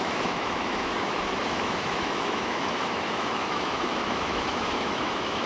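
Shallow mountain stream running over rocks and stones, a steady even rush of flowing water.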